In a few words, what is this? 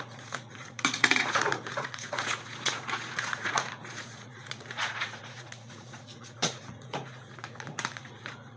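paper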